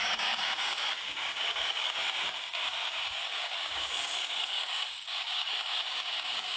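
Spirit box scanning radio stations, giving a steady hiss of white noise with a rapid, regular chop as it sweeps.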